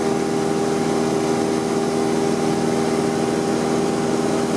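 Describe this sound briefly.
Piston engine and propeller of a small single-engine plane droning steadily in flight, heard inside the cabin with a hiss of rushing air.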